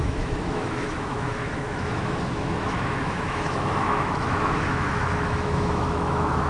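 Nordex N90 wind turbine running, with a steady hum from the nacelle and a whoosh of blade noise that swells and fades over a few seconds. Wind rumbles on the microphone.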